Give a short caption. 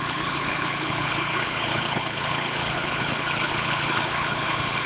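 Kohler XT-6.75 single-cylinder engine on a walk-behind string trimmer running steadily.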